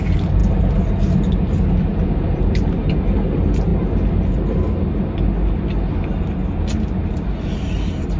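Steady low vehicle rumble, with a few faint sharp mouth clicks and smacks from eating chicken wings.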